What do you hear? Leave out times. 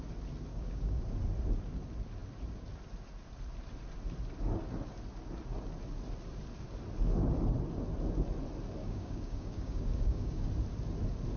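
Heavy rain falling steadily with rolling thunder rumbling through it.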